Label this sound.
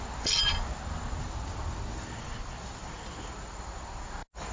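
metal clink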